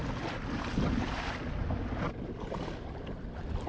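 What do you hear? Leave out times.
Wind buffeting the microphone over the splash and slap of choppy, whitecapping water against a kayak's hull as it drives into the wind.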